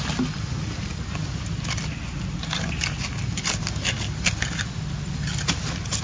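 Macaques scuffling and scrambling over stone and dry leaves: a run of short clicks and crackles, busiest in the second half, over a steady high hiss and low rumble.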